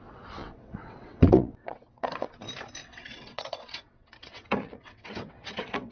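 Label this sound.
cordless drill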